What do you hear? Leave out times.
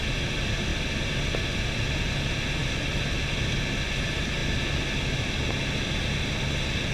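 Helicopter cabin noise in steady cruise.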